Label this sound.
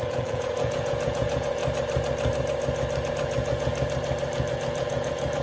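sewing machine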